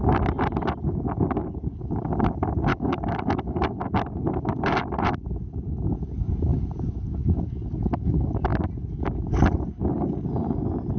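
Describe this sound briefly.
Wind buffeting the microphone.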